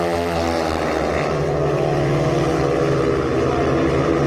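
Four speedway motorcycles racing, their 500 cc single-cylinder methanol engines at high revs. Several overlapping engine notes rise and fall as the riders work the throttle through the bend.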